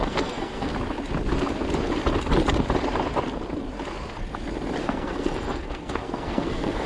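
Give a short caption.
Mountain bike descending a dirt and gravel trail: wind buffeting the action-camera microphone, tyres rolling over the loose surface, and frequent small knocks and rattles from the bike over bumps.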